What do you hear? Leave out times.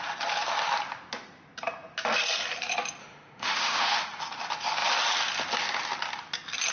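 Dishes and cutlery clinking and knocking during kitchen work, many small sharp clicks.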